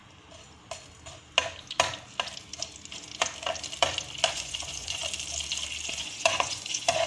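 Cumin and coriander seeds sizzling in a little hot oil in a pan, the sizzle building after the first couple of seconds. Sharp clicks and scrapes come through it as a spoon stirs the seeds against the pan.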